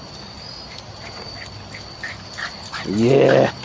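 A Boston terrier gives one loud, drawn-out whining call about three seconds in, after a few seconds of quiet yard ambience.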